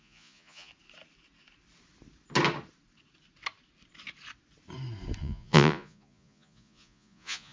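Clicks and clunks of a Hitachi DH40FR hammer's plastic housing being handled and its motor cover pulled off once the Allen bolts are out. There are several separate knocks, the loudest a thunk about six seconds in.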